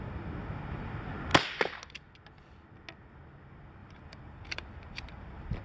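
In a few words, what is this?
rifle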